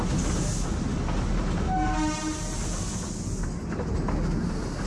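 Matheran toy train, a narrow-gauge hill railway, running with a steady rumble and rail clatter, heard from the coach doorway. A single short horn blast of about half a second sounds about two seconds in.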